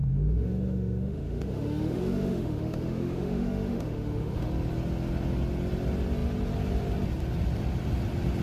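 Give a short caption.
Supercharged 6.2-litre Hemi V8 of a tuned 2021 RAM TRX at full throttle from a standstill, heard inside the cab.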